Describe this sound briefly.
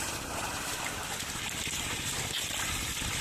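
Wind noise on the microphone over the wet splashing of two bullocks and a wooden leveller dragging through flooded paddy mud.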